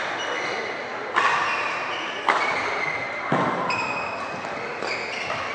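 Badminton rally: rackets striking a shuttlecock about once a second, six hits in all, each echoing in a large hall, with court shoes squeaking on the floor between hits.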